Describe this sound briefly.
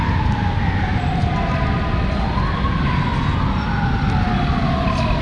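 Wailing siren of an emergency vehicle.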